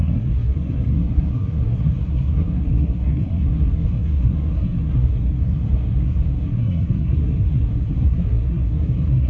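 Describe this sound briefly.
Passenger train running steadily at speed, heard from the driver's cab: a constant low rumble of the running gear and drive.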